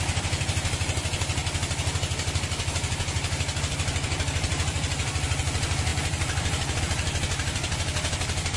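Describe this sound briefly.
Sawmill band saw running and cutting lengthwise through a log: a steady, loud machine drone with the blade's hiss through the wood.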